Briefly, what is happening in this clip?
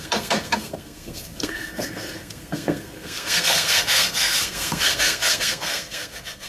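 Sheet-metal lid of a Pioneer SA-620 stereo amplifier being fitted and screwed down: irregular clicks, knocks and scrapes of the cover and screwdriver.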